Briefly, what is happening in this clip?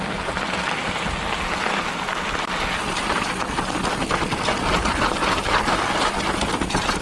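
Mountain bike riding a dirt trail: steady rush of tyre and wind noise.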